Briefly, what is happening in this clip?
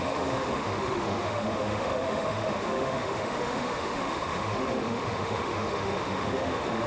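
Scania P 410 fire engine's six-cylinder diesel idling steadily.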